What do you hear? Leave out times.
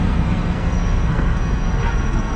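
City street traffic.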